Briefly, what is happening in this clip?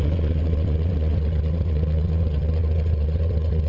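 Red push Jeep's engine running steadily as it rolls along slowly, heard close up from a camera on its bumper.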